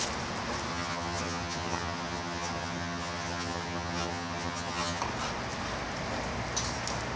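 A dog's paws scuffing and patting on a gravel and dirt yard: scattered light clicks over a steady background hiss.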